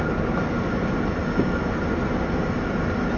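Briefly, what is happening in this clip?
Cabin noise of an Embraer ERJ145 taxiing after landing: a steady rumble and hiss from its rear-mounted Rolls-Royce AE 3007 turbofans at idle and the cabin air.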